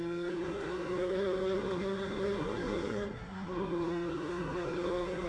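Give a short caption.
Mini John Cooper Works (R56) 1.6-litre turbocharged four-cylinder, heard from inside the cabin at full throttle.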